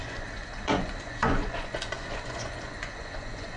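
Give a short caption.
Thick tomato-and-pepper sauce boiling in a steel pot while a spoon stirs it, with a few sharp knocks of the spoon against the pot.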